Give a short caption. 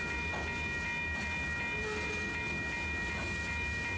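A long freight train of loaded cars rolling past close by: steady rumble of the wheels on the rails with some clickety-clack over the joints, and a steady high-pitched whine on top.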